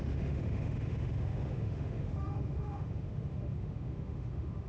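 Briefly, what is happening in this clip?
Steady low outdoor rumble that fades slowly over the stretch.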